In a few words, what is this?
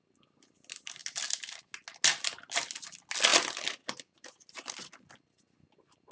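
card pack wrapper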